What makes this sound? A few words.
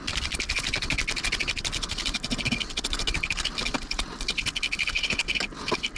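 fish scaler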